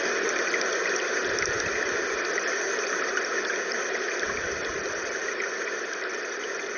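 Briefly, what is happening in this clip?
Flowing river water.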